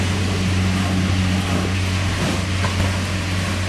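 Bouncy castle's electric inflation blower running, a steady low hum over the rush of air.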